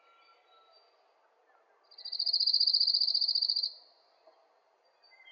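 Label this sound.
insect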